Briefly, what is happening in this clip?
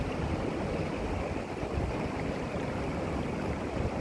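Shallow river rushing over rocks, a steady rush of water.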